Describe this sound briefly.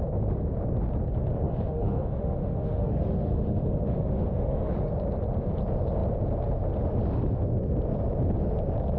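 Hurricane eyewall wind buffeting the camera's microphones in a loud, steady, deep rumble, with rain spattering against the camera.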